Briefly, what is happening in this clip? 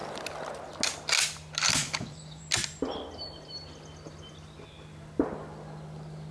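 A single loud rifle shot from a Mosin-Nagant in 7.62x54R, with a long echoing tail.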